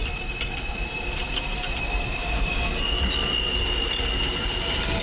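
Subway train pulling into the station: a high steady squeal over a low rumble, with scattered sharp clicks, growing louder as it arrives; a second, higher squeal tone joins about three seconds in.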